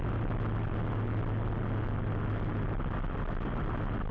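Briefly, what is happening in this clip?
Race car engine running loud at steady revs.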